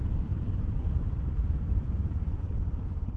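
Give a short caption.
Motorcycle riding along at road speed: a steady low rumble of engine and rushing air.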